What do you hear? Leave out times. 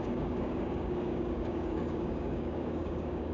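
Car driving, heard from inside the cabin: steady engine hum and road noise.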